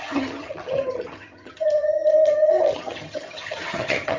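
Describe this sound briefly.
Water splashing and being scooped and poured over a baby in a plastic baby bathtub.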